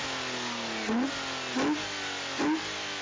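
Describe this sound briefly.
Nissan Altima 3.5 coupe's VQ35DE V6, fitted with a K&N Typhoon cone-filter intake and a Nismo cat-back exhaust, free-revving with the hood up, heard close to the open intake filter.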